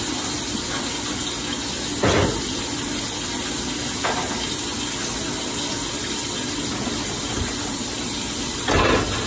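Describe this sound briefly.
Eggs sizzling steadily in a frying pan on a gas stove.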